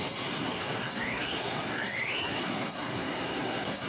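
A bird singing: three rising whistled notes about a second apart, with short high chirps between them, over a faint steady hiss.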